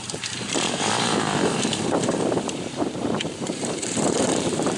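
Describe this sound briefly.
KXD 612 PRO mini cross pit bike engine revving up and down as it rides the track, growing steadily louder as it approaches.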